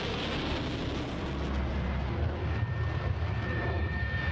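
Messerschmitt Me 262 jet fighters flying in formation, as mixed for a war film: a heavy, steady engine rumble. About halfway in, a high jet whine joins it and slowly falls in pitch.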